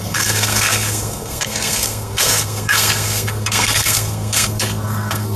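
Steel shovel blade scraping and pushing dry, stony soil back into a planting hole, a short gritty scrape every second or so. A steady low hum runs underneath.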